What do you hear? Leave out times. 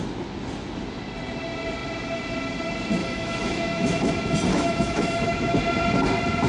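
Deutsche Bahn ICE 4 electric train pulling slowly into the station.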